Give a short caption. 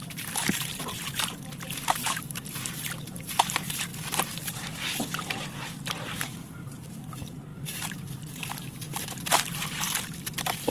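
Bare hands squeezing and kneading wet clay paste in a basin of water: wet sloshing and squishing with many small irregular crackles from the crumbling clay.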